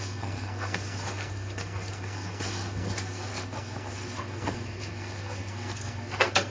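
A Dalmatian puppy and a larger dog playing together on carpet and towels: scuffling with scattered small knocks, and two short, sharp sounds close together about six seconds in.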